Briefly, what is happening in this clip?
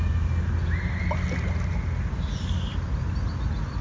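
Steady low rumble of wind on the microphone.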